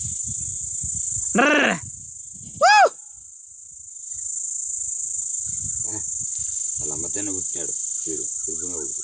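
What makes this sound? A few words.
goat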